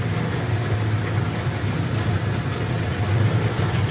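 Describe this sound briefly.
Industrial shredder for nylon fishing net running steadily.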